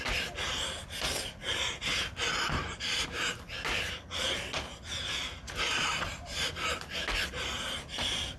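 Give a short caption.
A man breathing hard and gasping over and over during a set of burpees, with scattered light knocks from the exercise.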